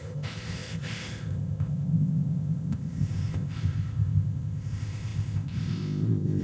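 A man gagged with tape breathing hard through his nose, several sharp breaths over a steady low drone. A low pitched tone swells in near the end.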